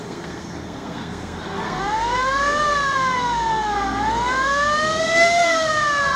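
Siren of a vintage fire engine wailing. It starts about one and a half seconds in, rises and falls, rises higher a second time, then slowly winds down in pitch.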